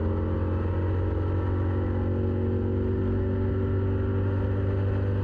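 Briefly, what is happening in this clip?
Race car engine running hard at speed.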